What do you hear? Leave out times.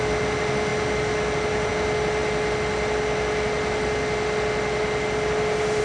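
Bucket truck's Cummins ISC diesel engine running steadily to drive the hydraulics while the Hi-Ranger aerial boom moves, with a steady whine over the engine note.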